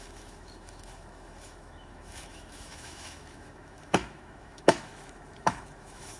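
Three chops of a small axe into the wood of a fallen tree, evenly spaced a little under a second apart, about four seconds in.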